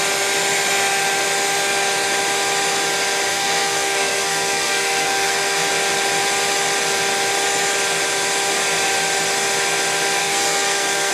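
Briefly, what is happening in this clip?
Shop dust collector running with a steady whine.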